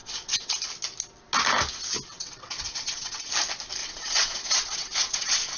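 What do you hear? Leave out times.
Foil trading-card pack being torn open and crinkled by hand: a dense, uneven crackle of foil.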